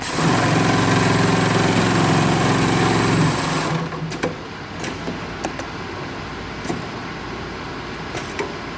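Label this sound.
sewing machine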